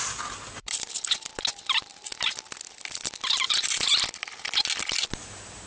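The case of a BEME e-Rod curtain motor unit being pulled apart by hand: a run of sharp clicks, scrapes and squeaks as the housing slides off the motor tray, stopping abruptly near the end.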